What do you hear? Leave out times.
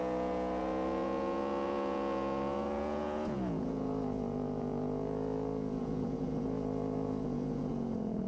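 Honda VFR800 Interceptor's V4 engine through a Two Brothers Racing exhaust, under way and changing pitch with the throttle.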